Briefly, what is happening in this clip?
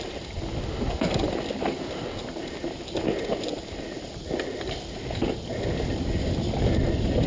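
Mountain bike riding down a dirt trail, heard from a camera carried on the bike or rider: wind rumbling on the microphone in swells, with tyres on dirt and scattered sharp clunks and rattles of the bike over bumps and roots.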